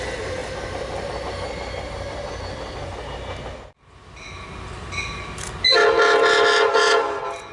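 Electric Stadler KISS multiple unit rolling away, its running noise fading. Then an approaching passenger train led by a bi-level cab car sounds its horn, a long blast a little after the midpoint and a shorter one near the end.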